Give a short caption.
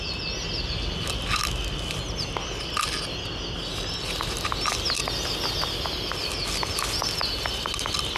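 Scattered sharp clicks and cracks of a hatching Laysan albatross egg's shell, in small groups, over a steady low rumble, with a rapid high chirping trill in the background.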